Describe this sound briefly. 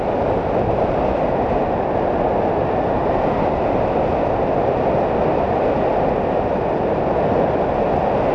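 Steady rush of wind from air flowing past a camera mounted on a hang glider's wing in flight, with a faint wavering whistle above it.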